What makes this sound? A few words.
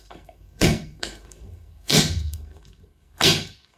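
slime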